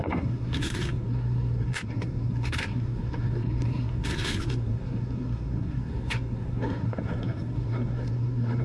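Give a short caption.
Plastic pony beads clicking and rattling against each other and an acrylic tray as they are picked up and threaded onto elastic cord, in irregular scattered clicks. A steady low hum runs underneath.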